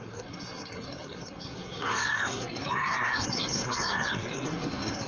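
A crow cawing three times, about a second apart, starting about one and a half seconds in.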